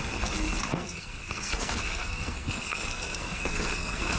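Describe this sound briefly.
Mountain bike riding over a dirt trail, heard from a camera on the bike: tyres rolling and the bike rattling over bumps, with wind rumbling on the microphone.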